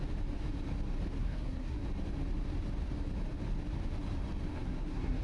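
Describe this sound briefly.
Empty open-top ore cars of a long freight train rolling past: a steady, unbroken rumble of steel wheels on rail.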